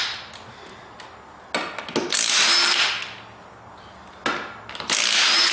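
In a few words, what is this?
impact driver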